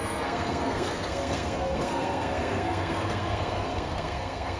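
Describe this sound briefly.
Vienna U6 metro train running, heard from inside the car: a steady rumble of wheels on rail with a wavering squeal.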